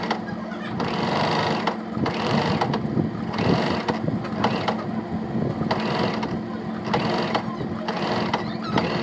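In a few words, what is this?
sewing machine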